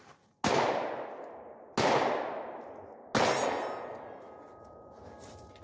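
Three pistol shots from a 9mm Glock 43, about 1.4 seconds apart, each ringing out in a long echo that fades slowly before the next.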